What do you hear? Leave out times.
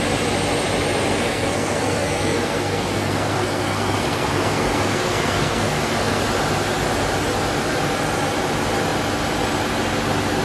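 DECKEL FP 4 NC CNC tool milling machine running: a steady drone of electric motors and fans.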